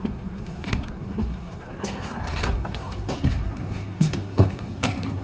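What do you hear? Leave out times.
A door being opened and passed through, with sharp clicks and knocks from the latch and door and from handling.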